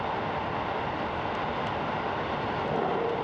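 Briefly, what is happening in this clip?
Inside a 373 series electric train running at speed through a tunnel: a loud, steady noise of wheels on rail and rushing air.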